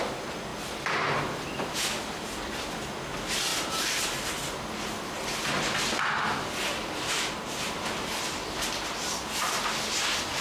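Cotton jiu-jitsu gis rubbing and bodies thumping onto a floor mat during a mount-escape roll: a sharp thud about half a second in, rustling scuffles, and the loudest thud about five and a half seconds in as the pair roll over.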